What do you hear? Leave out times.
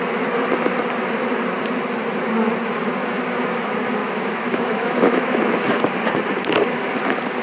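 Steady buzzing hum of a honey bee swarm massed at a hive entrance, the bees walking in to settle into their new home.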